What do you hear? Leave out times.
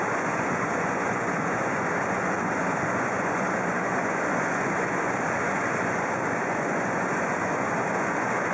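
Kasco Marine floating pond fountain spraying a tall central jet, its water falling back onto the pond in a steady splashing rush.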